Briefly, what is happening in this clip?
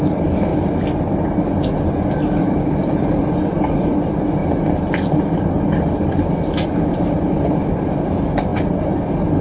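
Close-up chewing and wet mouth sounds of a person eating sushi.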